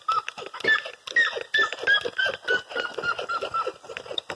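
A bird calling over and over: short calls, each bending up and then down, about two to three a second, starting about half a second in and fading out near the end, with scattered light clicks behind.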